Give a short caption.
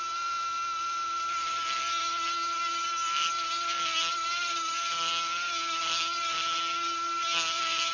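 Vintage Dremel 370 rotary tool running at a steady high-pitched whine while its ball burr grinds into pine wood, with a faint hiss from the cutting. The owner thinks a bearing in the tool is going out.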